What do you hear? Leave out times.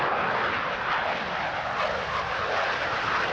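Blue Angels F/A-18 Super Hornet jet engines at high power as the jets take off and climb: a loud, continuous jet roar with crackle.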